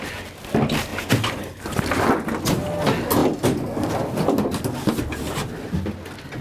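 Scuffling of a physical struggle in a stripped aircraft fuselage: irregular knocks, bumps and scrapes as bodies and shoes hit the metal floor and panels.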